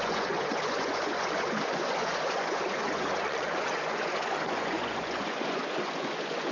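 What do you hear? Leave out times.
Water rushing over a shallow rocky riffle on a small river, heard close from an inflatable boat running down it: a steady, loud rush.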